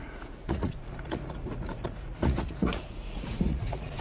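Plastic clicks and knocks from handling a Mercedes Sprinter's door trim panel and working its clips and fittings loose, a scattered string of short sharp sounds with the two loudest about two and a half seconds in.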